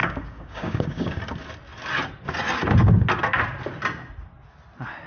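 Wooden boards being handled, knocked and scraped against a wooden nest box, with a heavy thump about two and a half seconds in.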